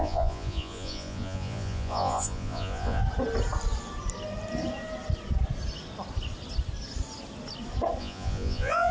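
Baladi (local-breed) hens and a rooster making soft, scattered clucks while foraging, with a louder call near the end.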